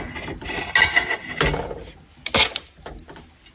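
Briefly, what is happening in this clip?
Metal serving spoon scraping and knocking against a plate as saucy pasta is tipped onto it.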